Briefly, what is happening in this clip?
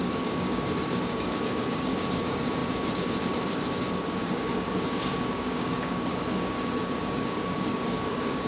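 Colored pencil scratching softly on paper in steady shading strokes.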